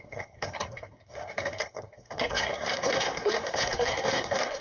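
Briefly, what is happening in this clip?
Sewing machine stitching gota lace onto a fabric strip.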